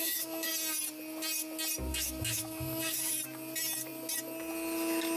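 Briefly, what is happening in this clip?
Small rotary tool running with a sanding drum against the plastic of a model car body, its motor giving a steady whine that wavers a little in pitch, with scratchy rasping as the drum grinds the plastic.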